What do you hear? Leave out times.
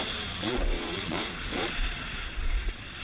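EML Zabel 700cc sidecarcross outfit racing on a dirt track. The engine revs rise and fall several times as the throttle opens and closes, over steady wind noise on the camera and low thuds from the bumps.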